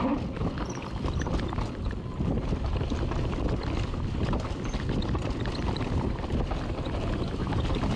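Mountain bike descending a dirt trail: a steady rush of tyres and wind on the microphone, with constant clattering and rattling from the bike over the rough ground.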